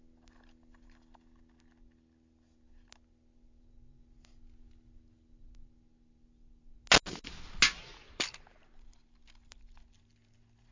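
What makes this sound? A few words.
rifle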